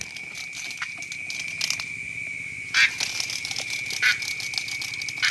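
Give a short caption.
Steady high-pitched insect trill running without a break.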